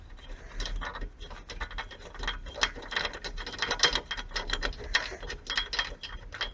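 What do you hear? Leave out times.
Rapid, irregular metallic clicking as the 10 mm center bolt holding the carburetor float bowl is undone.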